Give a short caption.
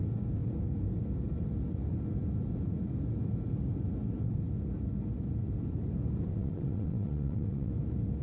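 Steady roar of a Boeing 737-300's CFM56 jet engines and airflow, heard inside the cabin on final approach, with a faint steady whine.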